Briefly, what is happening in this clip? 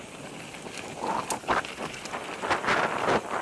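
Mountain bike riding fast down a rocky gravel singletrack: tyres crunching over stones and the bike clattering over bumps, with wind buffeting the microphone.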